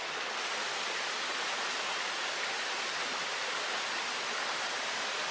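A rocky stream rushing steadily over stones, a constant, even sound of running water.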